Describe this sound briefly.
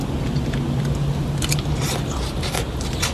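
Close-up eating sounds: a person chewing noodles with small wet mouth clicks and smacks, faint, over a low steady hum.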